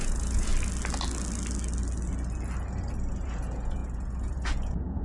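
Steady low rumble with a few light clicks and knocks as a frying pan is carried and set down on a table.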